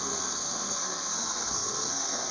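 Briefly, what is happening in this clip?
Handheld hair dryer running steadily while blow-drying wet hair: a constant airy hiss that does not change in level.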